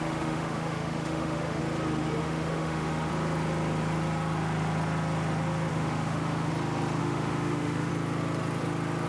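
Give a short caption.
Craftsman LT1000 lawn tractor engine running, sounding healthy.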